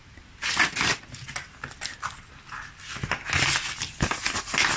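Paper envelope and clear plastic binder pouches being handled: rustling and crinkling in short bursts with a few sharp clicks, starting about half a second in and busiest near the end.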